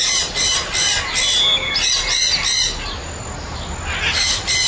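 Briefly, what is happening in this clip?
Several birds chirping and squawking.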